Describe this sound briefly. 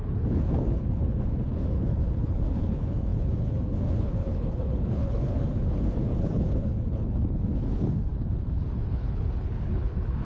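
Car driving, heard from the recording vehicle: steady road and wind rumble with a hum that drifts slightly up and down in pitch.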